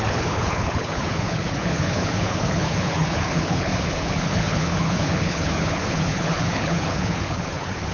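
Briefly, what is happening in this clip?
Loud, steady rush of a mountain stream in high flow, white water pouring over rocks and a small waterfall.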